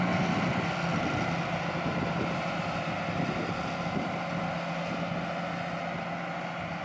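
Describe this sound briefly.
John Deere 8330 tractor's diesel engine running steadily as the tractor pushes and packs corn silage on the pile.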